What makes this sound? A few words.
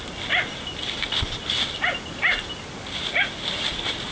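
dog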